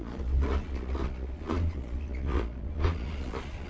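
A person chewing a mouthful of crisp wheat cracker with dip, crunching about twice a second.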